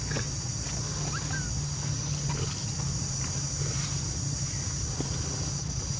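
Outdoor ambience: a steady high insect buzz over a steady low hum, with a few faint short squeaks and ticks.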